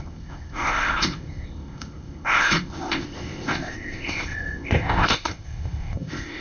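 Small metalworking hand-tool noises on a wooden bench: short scratches of jenny-leg calipers scribing a layout line along the edge of a small piece of brass, with a heavier knock a little past four and a half seconds in.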